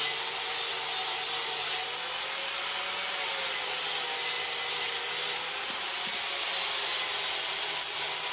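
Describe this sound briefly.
Electric angle grinder grinding steel: a steady gritty hiss over the motor's hum, its pitch sagging and recovering as the disc is pressed onto the metal. The steel is being ground clean to bare metal for MIG welding.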